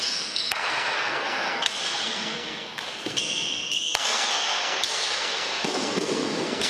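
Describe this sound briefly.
Basque pelota paleta rally: the ball cracks again and again off the wooden paletas and the fronton walls, each hit ringing on in the hall.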